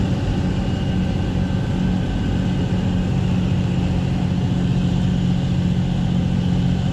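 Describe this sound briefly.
Diesel engine of a 1975 Dodge Bighorn tandem-axle tractor running steadily under way at cruising speed, heard from inside the cab as a continuous low drone.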